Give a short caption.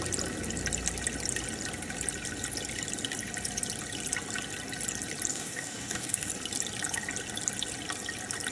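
Aquarium water bubbling and trickling steadily from the tank's aeration and filter, with many fine crackles of bursting bubbles.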